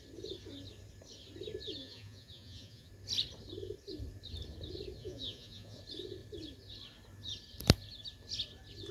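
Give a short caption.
Small birds chirping, many short high calls one after another.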